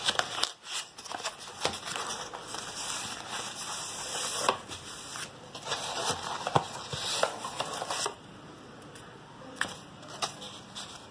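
Hands opening cardboard box flaps and handling plastic wrapping: irregular rustling and crinkling with small clicks and scrapes.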